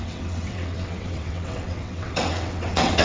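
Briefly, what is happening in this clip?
Dishwashing at a kitchen sink.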